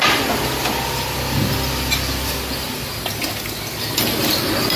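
Metal ladle clinking against a large aluminium soup pot and bowls as soto broth is ladled out: one sharp clink about a quarter second in, then a few lighter ones. A low rumble runs underneath for the first three seconds.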